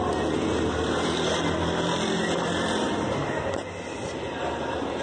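A motor vehicle engine running steadily under street noise, with a few sharp knocks. The engine sound drops away about four seconds in.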